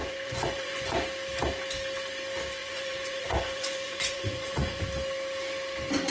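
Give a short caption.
Kitchen knife slicing tomatoes on a plastic cutting board.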